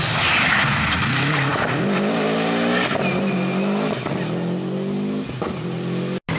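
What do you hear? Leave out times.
Rally cars accelerating hard out of a corner, one after another, their engines revving up and dropping at each gear change. There are abrupt cuts from one car to the next.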